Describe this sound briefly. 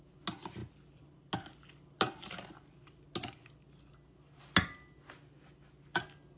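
Metal spoon clinking against a stainless steel bowl of mixed berries.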